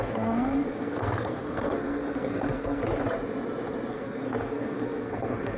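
Ninja air fryer basket being handled: a scatter of light plastic clicks and knocks, with a louder clunk near the end as the basket is slid back into the fryer.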